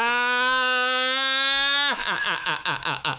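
A drawn-out scream held steady for about two seconds after a few wavering starts, followed by several shorter wavering cries. It sounds like a screaming bald eagle.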